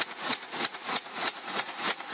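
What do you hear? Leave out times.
Baykal CNC turret punch press punching holes in sheet metal.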